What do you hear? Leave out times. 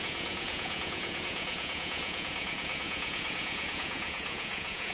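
Heavy rain falling on a wet street, a steady hiss.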